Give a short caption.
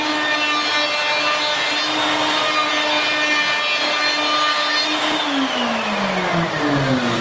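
Router table's router running at a steady high whine while a counter cut is made on a drum hoop.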